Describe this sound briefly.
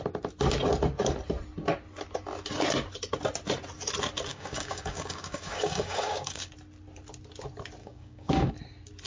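Packaging of a Knodel desk mat being opened: the box handled and opened, plastic wrapping torn and crinkled, with several sharp knocks and clicks among the rustling.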